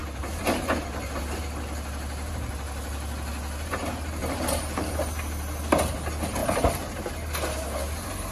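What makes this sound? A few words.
garbage truck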